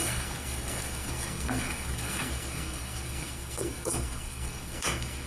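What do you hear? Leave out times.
Metal spoon stirring chicken gizzards and carrots in a thick sauce in a frying pan over a low sizzle, with four sharp clicks as the spoon strikes the pan.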